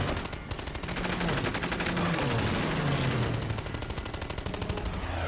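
Long, rapid machine-gun fire in a film battle mix, starting about half a second in and stopping shortly before the end. Under it runs the drone of aircraft engines, dropping in pitch as they pass.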